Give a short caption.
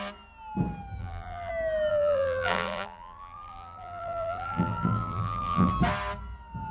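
Fire engine siren wailing as the truck passes.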